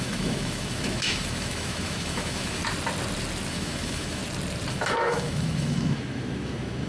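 Tomato sauce with diced vegetables simmering in a frying pan: a faint steady sizzle with a sharp tick about half a second in and a louder pop about four and a half seconds in. The sizzle's hiss drops away about five and a half seconds in.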